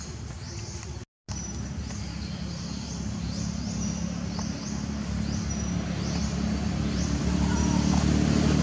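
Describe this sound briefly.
A motor vehicle passing by.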